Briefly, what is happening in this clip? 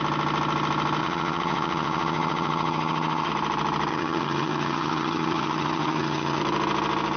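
Homemade Stirling engine built from cans, running steadily at a little over 800 RPM with an even mechanical hum and rattle.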